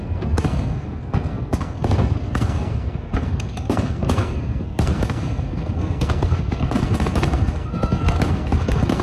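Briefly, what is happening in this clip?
Fireworks bursting overhead in rapid, continuous succession: many overlapping bangs and crackles over a steady low rumble.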